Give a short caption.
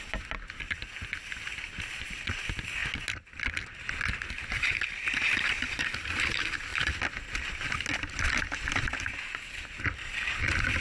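Skis hissing and scraping over snow, a continuous rushing noise broken by many sharp clicks and knocks.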